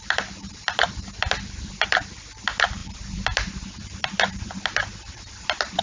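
Computer mouse button clicking: sharp, irregular clicks, often in close pairs like a press and release, one or two pairs a second, as the points of a lasso selection are placed.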